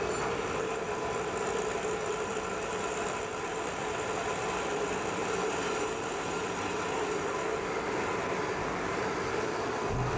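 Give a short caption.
Can depalletizer and conveyor machinery running, moving empty aluminium cans: a steady, dense mechanical noise with a constant hum.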